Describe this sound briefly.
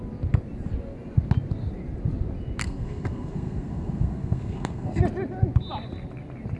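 Beach volleyball in play.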